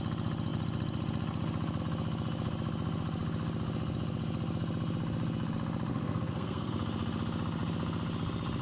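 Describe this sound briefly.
Two-wheel hand tractor's single-cylinder diesel engine running steadily under load as it drags through flooded paddy mud to level it.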